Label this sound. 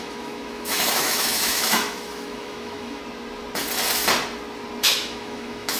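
arc welder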